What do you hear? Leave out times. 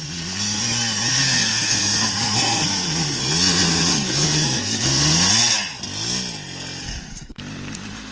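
Enduro motorcycle engine climbing a steep rocky trail.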